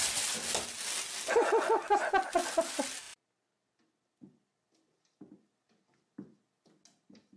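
Plastic bag crinkling loudly as a cat bursts out of it. Then comes a run of short pitched bursts, about four a second, over low knocks, which cuts off suddenly. A few faint soft taps follow.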